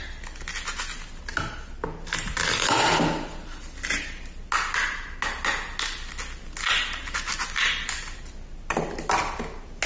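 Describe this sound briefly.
Plastic and wooden toy kitchen pieces being handled: a wooden toy knife tapping and scraping on a plastic cutting board, and a plastic toy tomato cut apart into halves. The sound is a series of irregular clicks, taps and short crackling scrapes.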